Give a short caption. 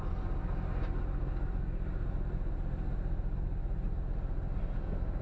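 Engine and road noise inside a vehicle driving at highway speed: a steady low hum over an even rumble.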